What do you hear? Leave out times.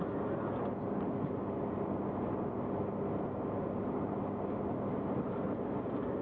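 GoldenPass Panoramic electric train running along the track, heard from inside the front car: a steady rumble of wheels on rails with a low constant hum beneath it.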